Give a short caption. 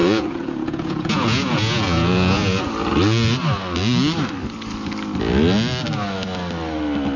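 KTM enduro dirt bike engine revving up and down over and over in short bursts of throttle as the bike is ridden up a rocky, log-strewn gully.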